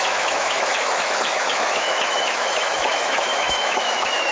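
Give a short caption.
A large audience applauding steadily just after the oath ends.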